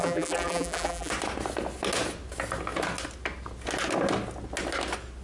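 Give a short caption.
Sealed plastic snack bag of popcorn crinkling as it is turned and straightened in the hands, in irregular crackles.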